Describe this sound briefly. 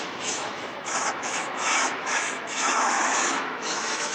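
Chalk rubbing and scratching on a chalkboard in quick back-and-forth strokes as a drawing is shaded in and outlined. The strokes come thick and fast for most of the stretch.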